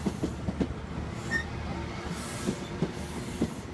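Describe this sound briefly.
InterCity 125 (HST) train moving past with a steady rumble and a rhythmic clatter of its Mk3 coach wheels over the rail joints.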